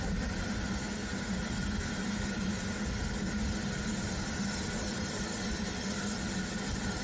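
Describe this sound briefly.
Ivatt Class 2MT tank locomotive No. 41241 standing in steam, hissing steadily with a low hum beneath, with a few soft low bumps.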